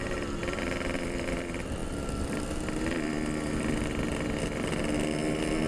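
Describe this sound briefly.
Two-stroke Yamaha motorcycle engine heard from the rider's seat while riding, revving up through the gears. The engine pitch climbs.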